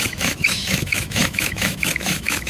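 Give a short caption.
Bow drill with a ceramic spindle spinning in a softwood fireboard for friction fire-making: fast, even back-and-forth strokes, each with a high squeak and rasp.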